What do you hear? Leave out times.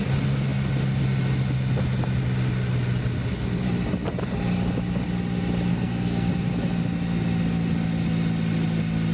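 Motorcycle engine running at mid revs while riding, with wind rush.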